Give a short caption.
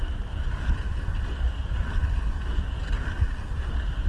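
Inline skate wheels rolling on asphalt with a steady whirr, under a low rumble of wind buffeting the microphone.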